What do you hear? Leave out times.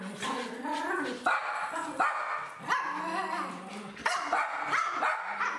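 Small dogs, Pomeranians, barking and yapping repeatedly while playing, with several sharp barks.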